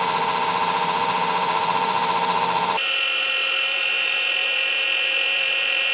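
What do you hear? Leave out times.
Emco Super 11 lathe running with a steady whine of motor and gearing while a boring bar takes a light cut inside the jaws of a six-jaw chuck.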